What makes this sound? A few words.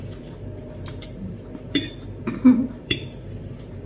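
cutlery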